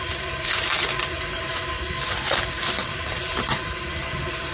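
Kitchen knife and sausage handled on a wooden cutting board: a few faint scrapes and taps, the sharpest a click a little before three and a half seconds in.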